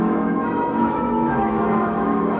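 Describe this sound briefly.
Church tower bells being change rung, their ropes pulled by a band of ringers.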